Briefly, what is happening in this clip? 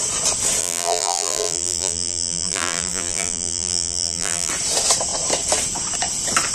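Steady high-pitched chorus of crickets and other night insects, with scattered clicks and small knocks from handling gear and sticks at a campfire.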